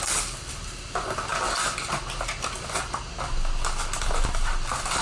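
A cardboard Panini Mosaic football blaster box being torn open by hand: rustling and tearing, with a couple of sharp clicks early and denser rustling in the second half.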